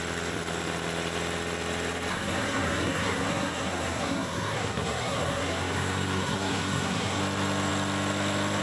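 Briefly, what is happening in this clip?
Honda Vario scooter's single-cylinder four-stroke engine running at a held fast idle while carbon-cleaner tune-up liquid is sprayed into its air intake.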